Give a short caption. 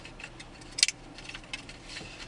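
Plastic dash trim and wiring harness connectors clicking and rattling as they are handled.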